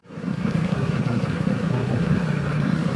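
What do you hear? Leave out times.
Motorcycle engine running steadily while being ridden, with an even rush of road noise.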